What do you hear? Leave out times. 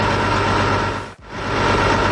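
Detroit Diesel Series 60 inline-six diesel engine idling steadily and loudly, running to build the oil pressure that feeds the oil-sampling port.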